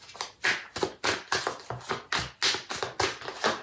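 Tarot cards shuffled by hand, a faint run of quick card snaps and taps, about five a second.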